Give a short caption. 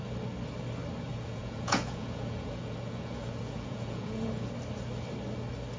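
A steady low hum.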